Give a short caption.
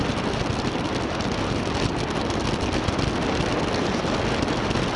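Mountain bike descending a dirt trail: steady rumble of tyres rolling over the ground and rush of wind, with no speech.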